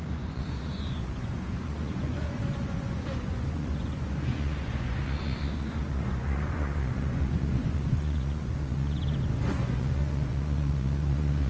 Soundscapes > Urban
Splott - Distant Industry Flies Rumbles - Splott Beach
wales, fieldrecording, splott